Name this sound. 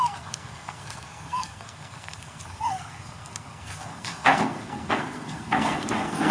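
animal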